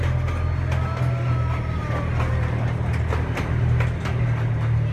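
Steady, loud low rumble with scattered light clicks.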